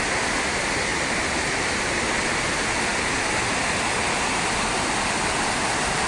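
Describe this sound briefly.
Muddy floodwater, swollen by heavy rain, pouring over a curved concrete weir and churning downstream in a steady, unbroken rush.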